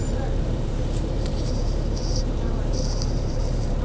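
City bus engine running, heard from inside the passenger cabin as a steady low rumble. Two short hisses come through about two seconds in and again near the end.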